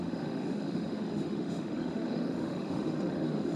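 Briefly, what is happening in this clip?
City tram running along its rails, heard from on board.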